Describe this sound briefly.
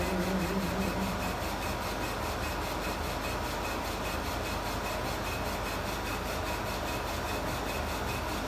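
Laser engraver running while it engraves: a steady hum of its fans, with a whir from the head's motors as it sweeps rapidly back and forth across the plate.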